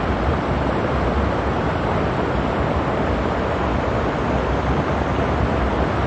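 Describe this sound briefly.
Steady rush of a mountain stream flowing over rocks, an even wash of water noise without a break.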